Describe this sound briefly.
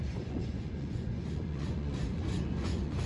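Freight wagons rolling past close by: a steady rumble of steel wheels on the rails.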